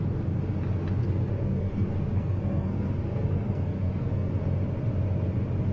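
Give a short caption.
Case IH 290 tractor's diesel engine running steadily, heard from inside the cab as a constant low drone, with a few faint knocks here and there.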